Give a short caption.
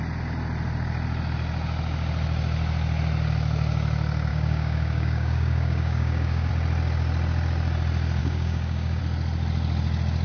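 Ford farm tractor's engine running steadily as the tractor drives with a full loader bucket of snow.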